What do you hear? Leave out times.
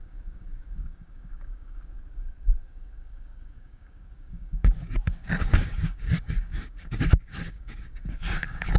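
Small trail motorcycle riding along a rough dirt track, its engine running steadily over a low rumble.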